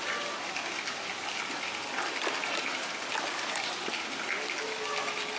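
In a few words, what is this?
rain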